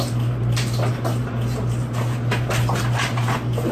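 Light rustling and small scattered clicks and knocks as things are handled and moved around, over a steady low hum.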